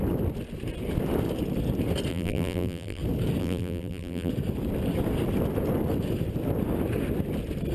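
Wind rumbling over an action camera's microphone as a downhill mountain bike runs fast on a dirt trail, mixed with tyre noise on the dirt and occasional light clicks from the bike.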